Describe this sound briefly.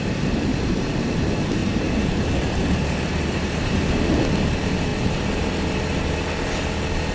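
Motorcycle engine running at a steady cruising speed under road and wind noise, heard from the moving bike.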